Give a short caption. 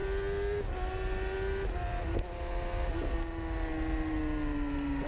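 Kawasaki ZX-10R's inline-four engine heard close to its exhaust silencer at speed on track.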